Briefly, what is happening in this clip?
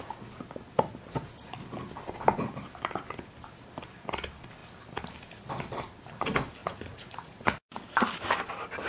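Siberian huskies gnawing hard antler chews: irregular scraping, clicking and crunching of teeth on antler.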